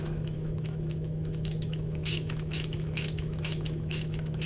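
A T8 Torx driver bit turning in a folding knife's pivot screw, giving a run of small, irregular metallic clicks from about one and a half seconds in, as what seems to be thread lock in the pivot threads is worked out. A steady low hum runs underneath.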